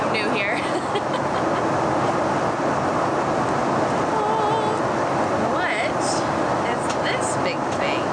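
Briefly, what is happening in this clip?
Steady airliner cabin noise, with short rustles and clicks of amenity-kit packaging being opened and handled.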